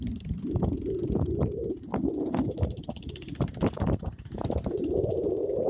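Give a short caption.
Small motorbike engine running as the bike rides past along the path.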